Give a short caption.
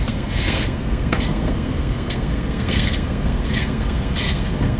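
A deck of reading cards being shuffled and handled by hand: faint scattered light clicks with a few brief soft rustles.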